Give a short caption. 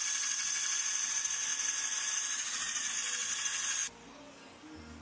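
Cordless drill spinning a small foam polishing pad against a car's painted bumper to buff out scratches.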